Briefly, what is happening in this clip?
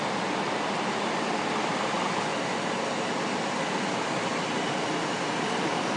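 Steady running hum and hiss of a passenger train standing at the platform, with no distinct events.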